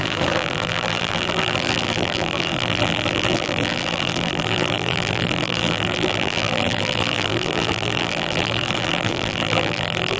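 Tractor engine running steadily with a low hum, its pitch shifting a little in steps as it pulls.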